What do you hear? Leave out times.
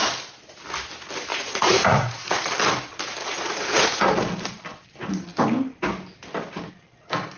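Unpacking and handling a plastic lazy Susan turntable organizer: intermittent rustling of packaging with light clicks and knocks of the plastic parts, in scattered bursts with short pauses.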